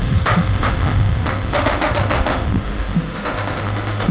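Container freight train's flat wagons rolling past close by: a low rumble of the wheels on the rails, broken by repeated clacks in irregular clusters as the wheelsets pass.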